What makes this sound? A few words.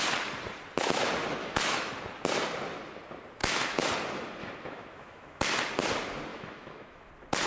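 fireworks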